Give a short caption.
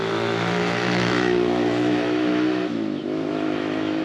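A motor vehicle's engine running close by.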